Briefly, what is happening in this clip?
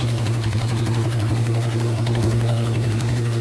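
Yamaha SZ motorcycle's single-cylinder engine idling steadily, with an even, rapid pulse.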